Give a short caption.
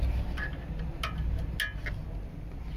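Irregular clicks and rattles of plastic wiring-harness connectors and cables being handled and plugged into a car head unit's CarPlay interface, over a low steady hum.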